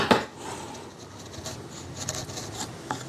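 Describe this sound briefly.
Steel carving chisel pushed by hand, without a mallet, paring thin shavings from a wood relief.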